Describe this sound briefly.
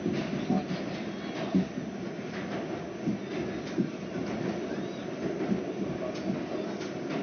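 Westinghouse-Amrail R68 subway car running through a tunnel, heard from inside the car: a steady low rumble from wheels and running gear, with scattered sharp clicks from the wheels on the track.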